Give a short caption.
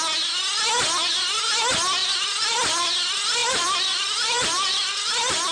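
A tether car's tiny high-revving two-stroke engine screaming as the car laps the circular track on its wire. Its pitch swoops up and down each time it passes, over and over.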